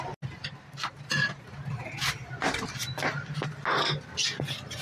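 A series of short knocks and clinks at uneven intervals as clay bowls and a cage's wooden door with a metal barrel bolt are handled.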